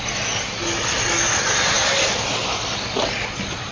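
Electric 1/8-scale RC buggies running around a dirt track, with a steady high chirping of night insects behind them. A single sharp click about three seconds in.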